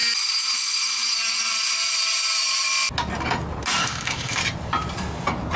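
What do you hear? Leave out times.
Small rotary tool whining steadily as its grinding bit works on the pressed-steel toy's riveted hinge.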